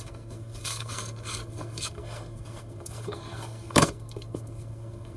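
Hand screwdriver turning screws out of the metal base plate of a security camera controller: faint scraping and rubbing of the bit in the screw heads, with one sharp knock about three and a half seconds in.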